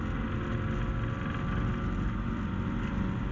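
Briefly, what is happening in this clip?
A racing hatchback's engine at racing speed, heard from inside the cabin.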